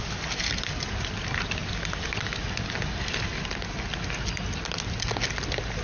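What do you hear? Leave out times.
Several cats eating dry kibble: an irregular crackle of crisp crunches and clicks over a steady low rumble.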